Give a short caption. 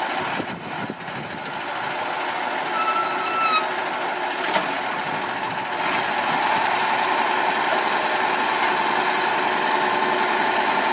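Diesel engine of a 2008 Autocar WXLL garbage truck running with a steady whine while the Labrie Automizer's automated arm lifts a cart over the hopper.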